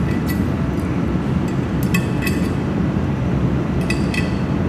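Small metal coil springs and pins clinking together in a hand and being set into holes in an aluminium base plate: a few light metallic clinks, over a steady low hum.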